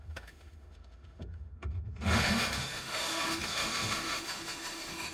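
Handheld power drill cutting a hole in the truck's dash for a gauge: it starts about one and a half seconds in, its pitch rising as it spins up, then runs steadily while cutting.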